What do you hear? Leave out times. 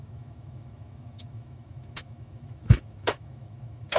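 Kitchen handling noises.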